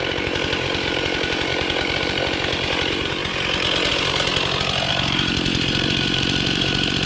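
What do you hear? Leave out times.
A gas chainsaw cutting into a large tree trunk.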